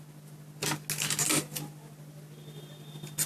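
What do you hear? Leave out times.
Paper and thin wire being handled and twisted by hand: scattered small clicks.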